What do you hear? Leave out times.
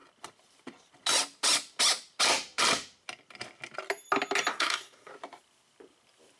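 Cordless impact driver on a long bit extension driving a pocket screw into plywood in short trigger bursts.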